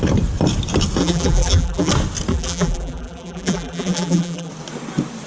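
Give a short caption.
Irregular clicks, knocks and scuffing of hands working metal and plastic fuel pump parts and tools, with low rustling handling noise close to the microphone.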